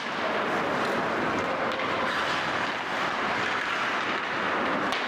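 Ice hockey play: a steady scraping rush of skates on the ice under the hubbub of the rink, with three sharp clacks of stick and puck, near the start, about one and a half seconds in and near the end.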